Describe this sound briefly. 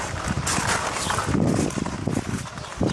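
Outdoor ambience.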